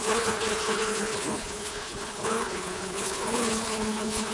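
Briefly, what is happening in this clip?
A swarm of honeybees buzzing as they fly around and forage, several wing-buzz tones overlapping and wavering in pitch.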